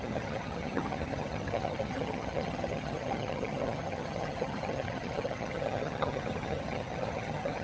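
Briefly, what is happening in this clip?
Small woodland stream running steadily over its bed, a continuous trickling water sound.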